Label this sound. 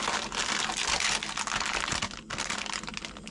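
plastic packaging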